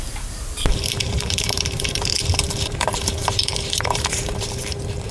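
Plastic analog multimeter case being handled on a tabletop: a sharp knock about a second in as it is turned over and set down, then scattered light clicks and taps as the back of the case is worked on, over a faint steady hum.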